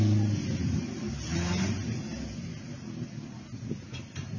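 Small van's engine running and revving as it reverses slowly over planks, strongest in the first second with a second swell about two seconds in. A few short clicks or knocks near the end.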